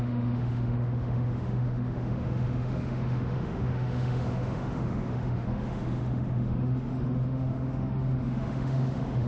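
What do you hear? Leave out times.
2018 Nitro Z20 bass boat's outboard motor running under way through waves.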